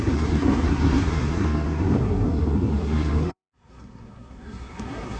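Wind rumbling on the GoPro's microphone, with surf at the shoreline. The sound cuts out for a moment about two-thirds of the way through, then comes back quieter and builds up again.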